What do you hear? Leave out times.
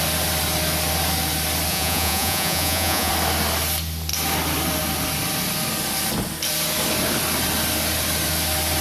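Carpet extraction vacuum pulling water from wet carpet and pad through a water claw sub-surface tool.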